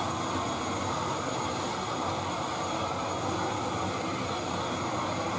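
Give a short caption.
ATR 72-600 turboprop engine running steadily on the ground: a constant rush with a high, even whine.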